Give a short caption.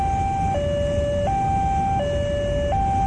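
Railway level-crossing alarm sounding two alternating tones over and over, over the steady low rumble of passing trains and waiting motorcycles.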